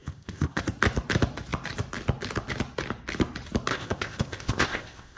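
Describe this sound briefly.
A deck of tarot cards being shuffled by hand.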